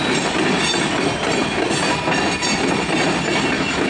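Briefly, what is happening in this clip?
Covered hopper cars of a freight train rolling past, their steel wheels clattering steadily over rail joints and a track-crossing diamond.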